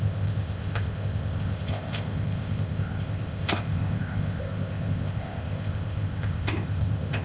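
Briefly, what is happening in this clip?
A crumb-coated pasta snack on a skewer deep-frying in hot oil in a kadhai, the oil sizzling steadily, with a few sharp taps of a metal spatula against the pan. A steady low hum runs underneath.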